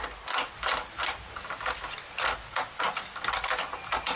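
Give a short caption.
Brass gate valve being opened by hand.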